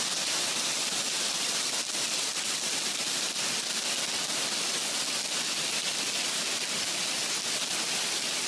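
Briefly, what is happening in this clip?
Heavy rain pouring steadily onto a wet asphalt parking lot: a dense, even hiss with no let-up.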